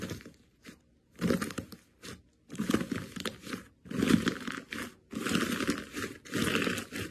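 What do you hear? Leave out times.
Hands working slime. A faint crackle comes from crunchy red slime.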